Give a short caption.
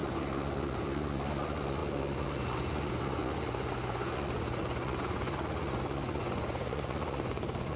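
Steady drone of an aircraft's engine heard from on board, a constant low hum under an even rushing noise with no change in pitch or level.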